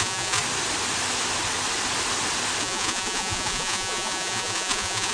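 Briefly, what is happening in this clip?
Waterfall cascading over rocks into a pool: a steady, even rush of falling water with a bright, hissing edge.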